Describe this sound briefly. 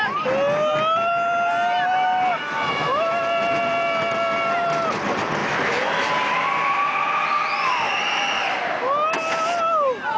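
Riders screaming and whooping on a steel roller coaster: a string of long held screams, one after another, over the rush of wind and the train running along the track.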